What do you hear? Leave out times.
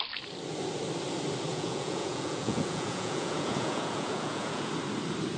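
A run of water sounds in turn.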